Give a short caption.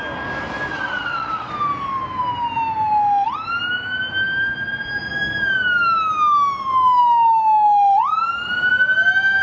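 Fire truck sirens on passing fire engines.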